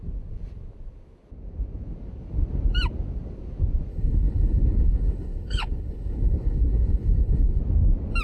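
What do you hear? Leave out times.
Roe deer calling by mouth through cupped hands.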